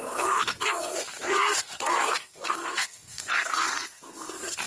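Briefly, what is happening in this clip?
A goat bleating.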